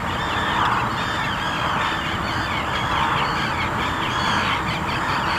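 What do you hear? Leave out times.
Many birds calling at once: a dense, continuous chatter of short, falling calls over a steady rushing background.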